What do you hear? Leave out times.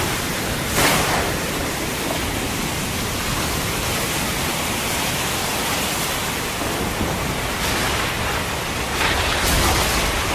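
Storm ambience: a loud, dense rush of wind and water noise that swells in repeated surges.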